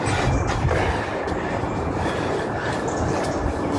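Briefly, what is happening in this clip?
Steady outdoor background noise.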